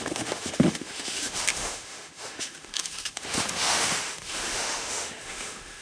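Rustling of winter clothing and handling noises as a freshly caught perch is unhooked and put into a bucket on the ice, with one sharp thump about a second in.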